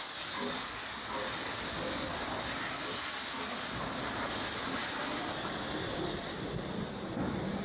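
Steam locomotive's cylinder drain cocks blowing off steam as it moves off: a loud, steady hiss that fades about six and a half seconds in, with a single sharp knock near the end.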